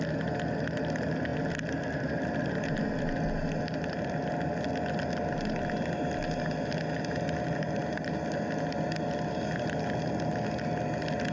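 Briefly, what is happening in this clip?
Underwater ambience heard through a camera's waterproof housing: a steady hum of distant boat engines carried through the water.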